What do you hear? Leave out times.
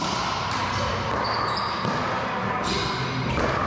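Ambience of a large indoor gym hall: a steady noise with a few sharp knocks of a ball bouncing on the court and some brief high squeaks.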